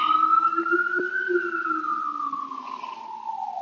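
Emergency vehicle siren wailing, fainter than the voice: one slow tone rising for about a second and a half, then falling away.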